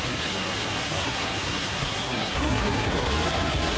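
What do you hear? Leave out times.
Rushing water of a small river waterfall and rapids pouring over granite ledges.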